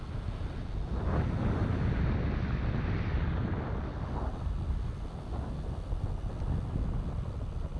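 Wind buffeting the microphone of a camera on a bicycle speeding downhill: a loud, steady low rumble that swells a few times, around one and four seconds in.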